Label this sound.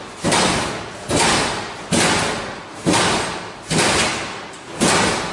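banging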